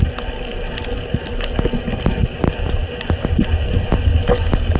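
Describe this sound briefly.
Underwater ambience: a low rumble of water moving against the camera with many scattered sharp clicks and crackles, and a faint steady hum underneath.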